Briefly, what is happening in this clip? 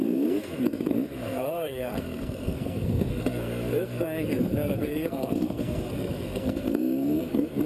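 Single-cylinder two-stroke engine of a 2012 KTM 250 XC-W enduro motorcycle being ridden, heard from on the bike. It revs up and down repeatedly as the throttle opens and closes.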